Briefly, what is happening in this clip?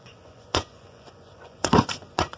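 A ball bouncing on a concrete driveway.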